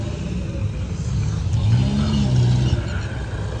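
A 4x4's engine runs with a low rumble. About halfway through it revs up briefly and eases back down.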